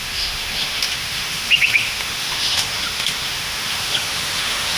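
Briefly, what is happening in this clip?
A puppy eating in long grass: many quick, irregular chewing and licking clicks, with the grass rustling around its head.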